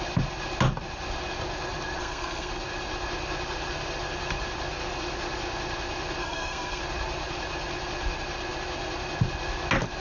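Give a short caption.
Sharp knocks and taps of hand tools on a sealed plastic Mikuni lawn mower fuel pump as it is forced open. They come scattered.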